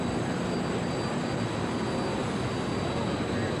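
Steady roar of industrial wood-finishing machinery running, with a few faint, steady high-pitched whines over it.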